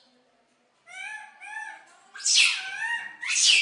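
Monkeys calling: a couple of short rising-and-falling calls about a second in, then two loud harsh screeches, one about halfway through and one near the end.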